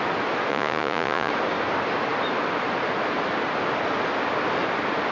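Steady rushing of wind-driven waves and water wash in the strait, an even hiss with no distinct engine tone.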